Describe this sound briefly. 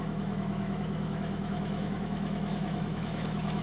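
Small motorboat's engine running steadily, a low even hum.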